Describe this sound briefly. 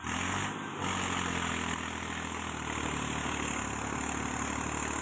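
Mahindra 275 DI tractor's three-cylinder diesel engine running while pulling a mud-loaded trailer through mud. The engine note changes abruptly several times.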